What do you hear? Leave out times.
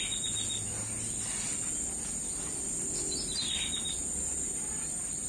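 Crickets trilling steadily and high.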